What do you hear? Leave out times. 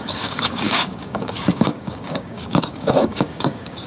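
Handling noise close to the microphone.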